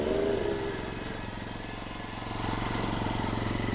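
Enduro motorcycle engine idling close to the microphone, a steady low running note, a little louder from about three seconds in.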